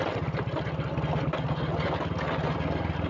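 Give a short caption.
Small motorcycle engine running continuously while riding along a dirt track, its note shifting a little with speed.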